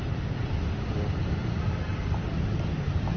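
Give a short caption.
Outdoor street ambience: a steady low rumble of city traffic.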